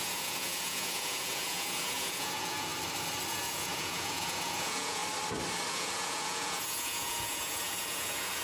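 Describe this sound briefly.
A homemade band sawmill's blade cuts through a teak log with a steady hissing saw noise.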